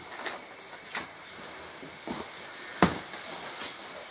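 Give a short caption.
Irregular knocks, clicks and clatters of tools and small metal parts being picked up and put down while rummaging for a mislaid exhaust bolt, about a dozen in all.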